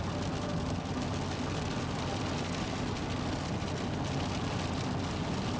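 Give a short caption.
Heavy rain hitting a moving car's roof and windshield, a steady dense patter over the low rush of tyres on the soaked highway.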